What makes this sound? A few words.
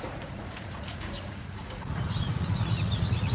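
vehicle engine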